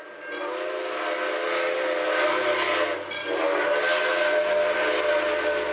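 Steam locomotive chime whistle sounding a long blast of several notes at once, with steam hissing through it. It breaks off briefly about three seconds in and then blows again.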